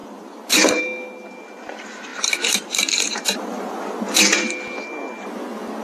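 Two shots from an Air Arms S510 .22 PCP air rifle about four seconds apart, each a sharp crack followed by a brief ringing tone. Between them comes a quick run of clicks as the side-lever action is cycled to chamber the next pellet.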